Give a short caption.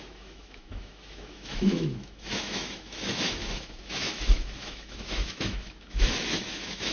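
Irregular rustling and crinkling handling noises.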